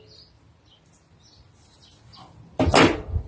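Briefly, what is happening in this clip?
Two short knocks with a brief ringing tone.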